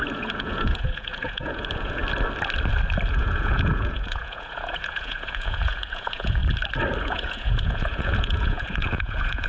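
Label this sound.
water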